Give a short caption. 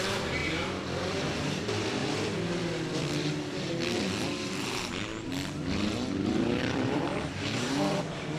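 Several racing cars' engines running and revving together, their pitch rising and falling with the throttle.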